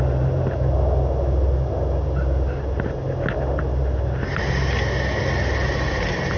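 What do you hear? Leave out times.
Wind rumbling steadily on a body-worn camera's microphone at altitude, with scattered small clicks and taps.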